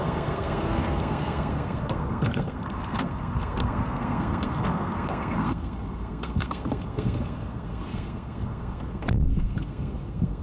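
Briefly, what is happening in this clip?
Peugeot 5008's powered tailgate motor whirring steadily as it closes, with a few sharp clicks. Later comes a heavy car-door thump, the loudest sound, and scattered light clicks inside the cabin.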